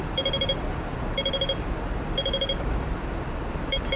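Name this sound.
crossing signal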